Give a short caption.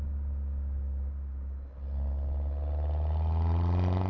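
Cabin sound of a tuned Mini Cooper R56 John Cooper Works, whose 1.6-litre turbocharged four-cylinder breathes through an Akrapovic downpipe, driving on a steady low drone with repeated hard pulls.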